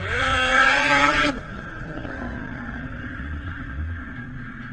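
Snowmobile engine revving up sharply to a high pitch and holding it for about a second and a half, then cutting off suddenly. A lower, quieter snowmobile engine keeps running steadily afterwards.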